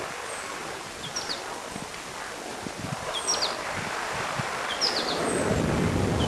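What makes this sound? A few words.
bird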